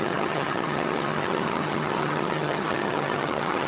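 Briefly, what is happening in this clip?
Rescue helicopter's engines and rotor heard from inside the cabin at the open hoist door: a loud, steady noise with a faint high whine.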